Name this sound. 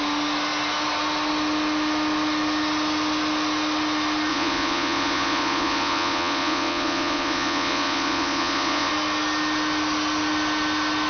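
router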